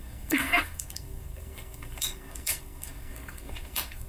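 Eating sounds from a seafood boil eaten by hand: a wet mouth sound about half a second in, then a few sharp clicks and smacks as shrimp are peeled and eaten.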